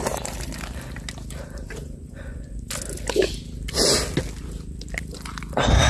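Wet mud in a mantis shrimp burrow softly crackling and squelching, with scattered small pops and clicks. A louder rushing noise comes near the end.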